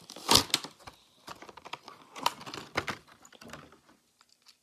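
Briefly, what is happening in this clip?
Clear plastic toy packaging crinkling and crackling as it is pulled open and a die-cast toy truck is worked out of it. The crackles come in uneven bursts.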